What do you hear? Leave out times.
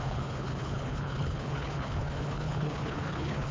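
Yuneec Q500 quadcopter's four electric motors and propellers running in flight, a loud, steady drone with a constant low hum and a rush of air, heard on board the aircraft.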